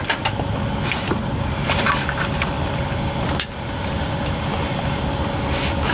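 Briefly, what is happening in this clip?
Scattered metal clicks and scrapes as a distributor hold-down clamp and its bolt are handled and fitted at the base of a distributor, over a steady low mechanical hum.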